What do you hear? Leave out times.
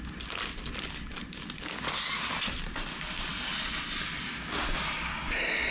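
Clear plastic sleeve and bag crinkling and rustling as a sheet of original comic art is handled and set down on the table.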